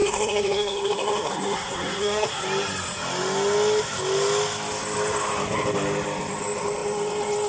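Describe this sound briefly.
Car spinning doughnuts on tar.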